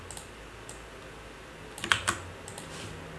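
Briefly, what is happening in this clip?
Typing on a computer keyboard: a few keystrokes at a time in short clusters, with pauses between them.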